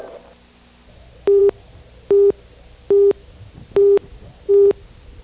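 Five short beeps on one steady tone, evenly spaced a little under a second apart.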